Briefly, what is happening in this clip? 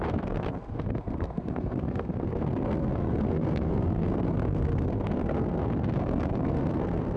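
Wind and road noise of a moving car, buffeting the microphone.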